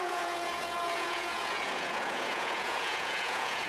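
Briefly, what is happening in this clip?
WAP-4 electric locomotive of the Rajdhani Express sounding one long horn blast as it approaches at speed.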